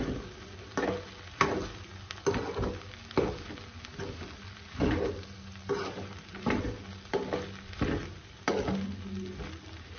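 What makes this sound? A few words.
stirring spoon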